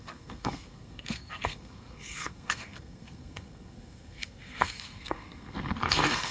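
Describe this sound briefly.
Paper booklet pages being leafed through: faint soft rustles and small ticks.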